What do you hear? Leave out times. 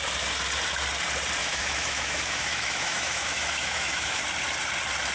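Water of a pondless garden waterfall splashing down small stone ledges into its basin, a steady, even rush.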